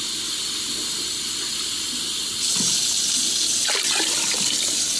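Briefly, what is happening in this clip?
Steady rush of running water.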